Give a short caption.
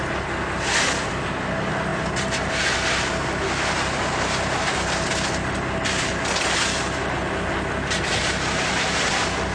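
Fishing boat's engine running steadily, a constant low hum, with wind and wave noise over it in brief gusts.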